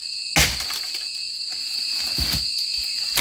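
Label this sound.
insects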